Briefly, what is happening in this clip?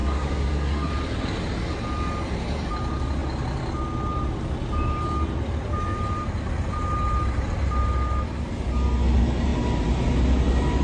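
Heavy diesel trucks and construction equipment running.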